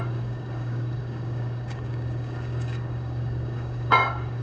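Steady low hum, with a few faint clicks of a small knife cutting a nectarine held in the hand, and a brief pitched sound about four seconds in.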